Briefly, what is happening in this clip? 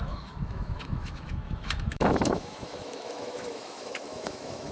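Small plastic parts being handled: scattered sharp clicks and taps as electrical connectors are worked onto the ignition coils, over a low steady outdoor rumble.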